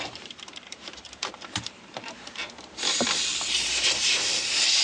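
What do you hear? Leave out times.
Clicks and knocks of a coiled air hose and its fittings being handled.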